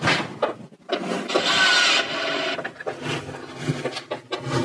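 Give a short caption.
DeWalt cordless drill running in several short runs, driving the Torx bolts loosely into the top mounts of a car's front bumper so it holds in place without being tightened.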